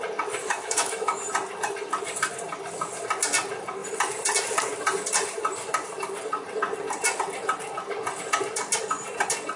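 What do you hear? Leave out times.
Fabric inspection machine running, drawing a roll of lining fabric across its table.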